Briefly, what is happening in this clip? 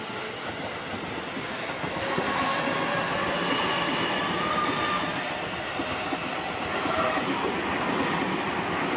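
Seibu 30000 series electric train passing close, its wheels rumbling and clattering on the rails with several steady high tones over the noise.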